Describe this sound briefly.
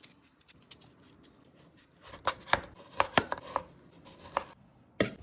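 A run of separate kitchen-prep sounds in short clips.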